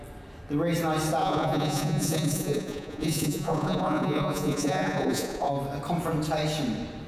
neoscenes: Talking Blak - Tony Birch